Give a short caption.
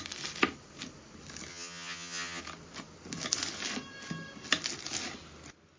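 A knife cutting through blocks of crunchy bead-filled slime, the packed beads crackling and crunching in dense runs of small crackles as the blade presses down, with short pauses between cuts.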